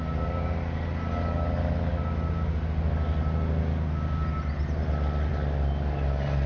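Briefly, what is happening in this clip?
Heavy diesel engine of a Caterpillar articulated dump truck running steadily, with a backup alarm beeping in a regular series over it.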